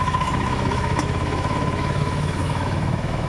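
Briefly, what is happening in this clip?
An engine idling steadily, with a thin steady whine running above it.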